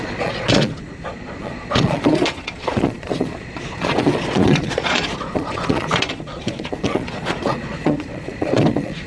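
A pit bull panting close by, with scattered knocks and bumps.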